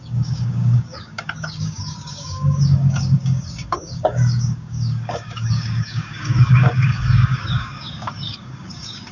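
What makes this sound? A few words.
brush scrubbing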